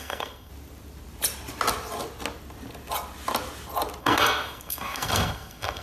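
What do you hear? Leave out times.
Scissors snipping and plastic and cardboard packaging rustling and knocking as toy blasters are cut free from their box: scattered clicks and crinkles.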